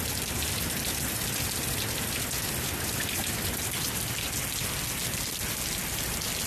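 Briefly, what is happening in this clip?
Steady rain falling on concrete: an even hiss made of many small drop hits.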